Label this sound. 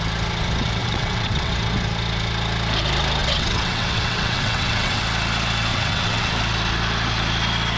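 small engine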